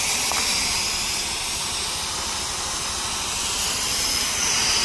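High-pressure spray gun hissing steadily as a jet of chemical spray leaves its nozzle, fed by an HTP sprayer pump. A short sharp tick about half a second in.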